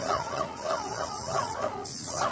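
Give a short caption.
Paint spray gun on a hose hissing steadily as it coats a metal tile roof, with a fast repeating chirping sound beneath the hiss.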